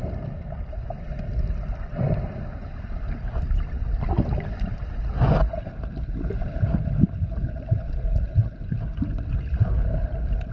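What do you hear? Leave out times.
Muffled water sloshing and gurgling heard through a chest-mounted GoPro while snorkeling underwater, with many scattered sharp clicks and knocks.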